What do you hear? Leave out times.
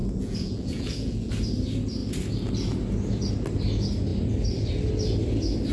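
Small 15-watt four-blade mini ceiling fan running with a steady low hum.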